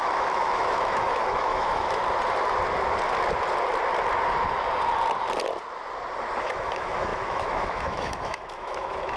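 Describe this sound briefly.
Steady wind and road noise of a bicycle ride in traffic.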